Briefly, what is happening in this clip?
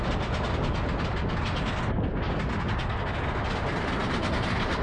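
Yukon Striker dive coaster train running along its steel track: a loud, steady rattle of the cars on the rails, mixed with wind on the action camera's microphone.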